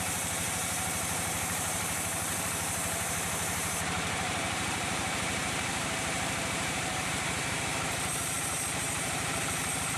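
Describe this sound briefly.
Band sawmill running steadily, its blade sawing lengthwise through a large log: a loud, even machine hum with a broad hiss of cutting.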